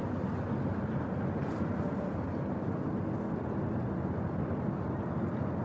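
Steady outdoor background noise: an even low rumble that holds level, with no distinct events.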